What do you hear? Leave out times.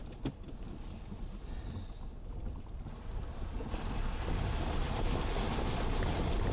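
Off-road vehicle driving through a shallow water crossing on a sand track.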